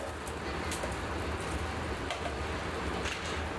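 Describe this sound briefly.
Steady outdoor street background: a constant low rumble with an even wash of noise and a few sharp clicks or knocks scattered through it.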